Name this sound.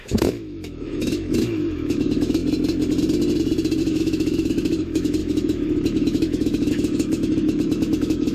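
dirt bike engine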